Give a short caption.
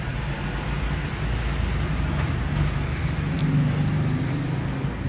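Mechanical spring-wound wall clock ticking steadily with quick, even, light ticks, over a louder steady low rumble.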